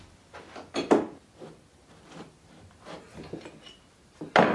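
Steel wrenches clinking, knocking and scraping as they are handled, with one sharper strike about half a second in and a louder metallic clatter near the end as two wrenches are worked on a hydraulic hose fitting.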